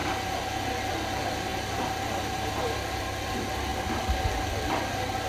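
A steady low hum with a faint constant tone above it, even in level throughout and engine-like in character.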